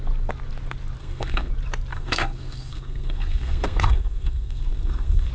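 Sea water washing against the rocks under a steady low rumble, with footsteps and a few sharp scuffs and clicks on the rough concrete ledge.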